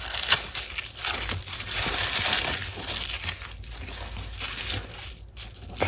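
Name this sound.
tissue paper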